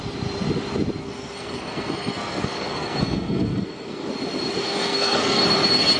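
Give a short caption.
A Learjet business jet's twin rear-mounted turbofan engines running at low power while taxiing, with a steady hum.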